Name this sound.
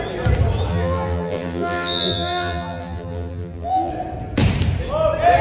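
volleyball game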